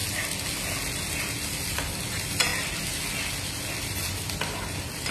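A spatula stirring a thin, watery sauce in a non-stick frying pan while the liquid sizzles over the heat, with a few light taps of the spatula against the pan.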